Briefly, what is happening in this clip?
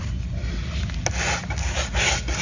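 A paintbrush stroking thick bitumen waterproofing paint onto plywood: a repeated scratchy rubbing with each back-and-forth stroke, over a steady low rumble.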